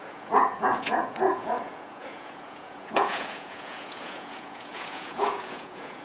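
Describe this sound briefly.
A dog barking.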